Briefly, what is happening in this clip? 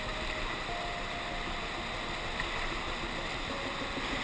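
Steady rush of whitewater river rapids.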